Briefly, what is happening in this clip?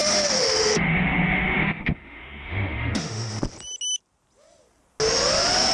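A 220-size FPV racing quadcopter's brushless motors whining, their pitch rising and falling with the throttle.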